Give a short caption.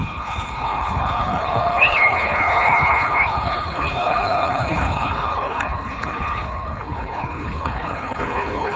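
Crowd shouting and cheering.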